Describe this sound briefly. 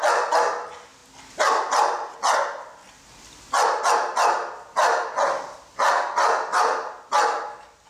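Doberman barking repeatedly in quick runs of two to four loud barks with short pauses between them.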